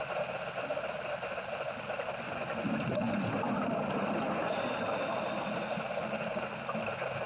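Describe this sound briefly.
Underwater recording of a diver breathing through a scuba regulator.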